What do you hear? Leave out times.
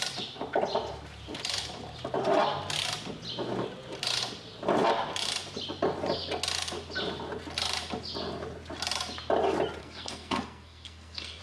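Clicks and metallic knocks of hand tools working on a VAZ-2110 1.5 16-valve engine, as the engine is turned over by hand to check for compression.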